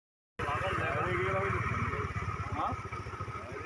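Vehicle engine and road noise heard from a moving vehicle, a steady low rumble starting about half a second in, with voices talking over it in the first couple of seconds.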